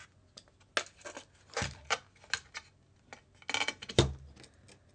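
Small RC car kit parts being handled and fitted together by hand: irregular sharp clicks and taps, with a louder knock about four seconds in.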